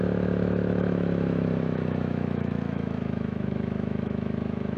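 Champion 2000 watt inverter generator's small single-cylinder four-stroke engine running. About one and a half seconds in its speed drops smoothly over a second or so, then it settles into a steady, slightly quieter run at the lower speed.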